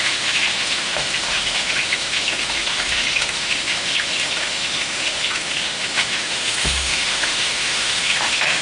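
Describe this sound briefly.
Battered conger eel tempura sizzling and crackling steadily in hot deep-frying oil, with a few sharp clicks now and then.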